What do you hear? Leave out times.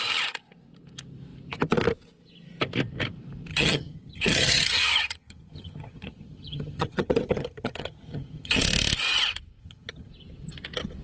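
Milwaukee M18 Fuel cordless impact wrench running on a car's wheel lug nuts in bursts.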